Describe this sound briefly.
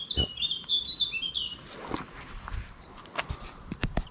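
A bird chick's begging calls as a parent feeds it.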